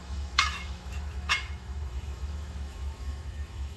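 Two sharp metallic clinks about a second apart, steel kitchen knives knocking against each other as one is handled on a display rack, over a steady low hum.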